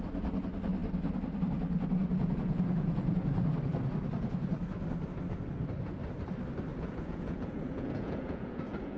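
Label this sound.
steam train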